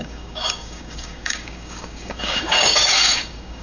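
Black stainless-steel travel mug being cleaned of dark residue by hand: a few light clicks and clinks, then a louder rubbing noise lasting about a second near the end.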